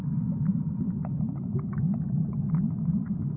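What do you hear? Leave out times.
Aquarium water heard underwater: a steady low rumble with frequent small pops and clicks of bubbles.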